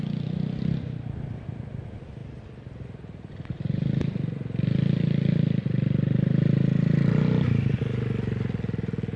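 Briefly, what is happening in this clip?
Honda 50cc kids' motorbike engine running as it is ridden in laps, the engine note swelling and fading as the bike comes nearer and goes away and the throttle opens and closes.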